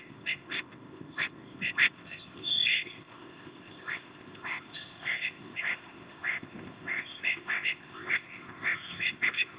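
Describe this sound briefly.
Gadwall ducks calling.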